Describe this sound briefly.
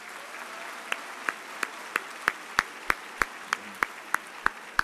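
Audience applauding in a large hall, the applause swelling after a brief silence.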